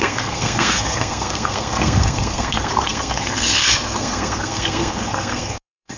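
Cabbage and chicken giblets stewing quietly in a frying pan, with soft clicks and a brief scrape of a spatula stirring the stew about three and a half seconds in. The sound cuts off abruptly just before the end.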